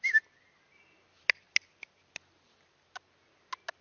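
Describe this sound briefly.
Sharp clicks: a few spaced apart.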